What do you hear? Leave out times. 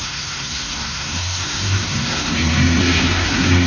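Pork belly frying in soy and oyster sauce in a nonstick pan, sizzling steadily as a wooden spatula stirs it around.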